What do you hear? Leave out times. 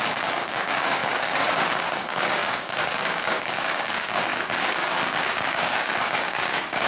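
An 88-foot string of red firecrackers going off in one long, unbroken rapid crackle of bangs.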